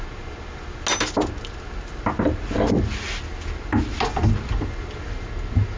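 Sharp clinks and taps of small metal tooling being handled at an arbor press, about eight in an irregular run.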